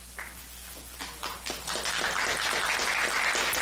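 Audience applauding. Near silence at first, then scattered claps about a second in that build into steady applause.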